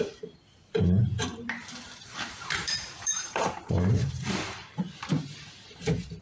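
Metal clinks and knocks of a spanner working on a steel brake-line fitting at a rear drum brake, a few of them ringing briefly near the middle.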